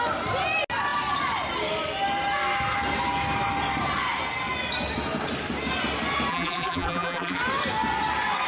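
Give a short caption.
Basketball bouncing on a hardwood gym floor during play, with sneakers squeaking and spectators' voices, all echoing in the gym.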